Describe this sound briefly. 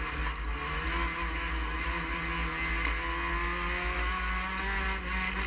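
Race car engine at racing speed, its pitch climbing under acceleration and falling back on lifts and downshifts several times, with a constant deep rumble underneath.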